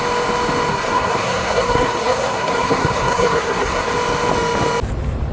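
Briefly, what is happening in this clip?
Fast-forwarded background noise from a refrigeration test bench: a steady hiss with two steady high-pitched hum tones.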